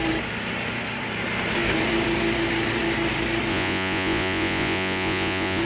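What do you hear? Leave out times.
Small gasoline engine of a pressure washer running steadily with the hiss of the water spray.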